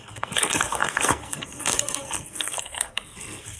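Paper sandwich wrapper crinkling and rustling as it is handled, in a dense run of crackles from about half a second in and another sharp burst near two seconds, then a few lighter rustles.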